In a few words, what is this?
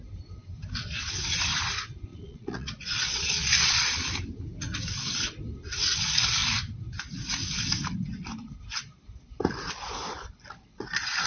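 trowel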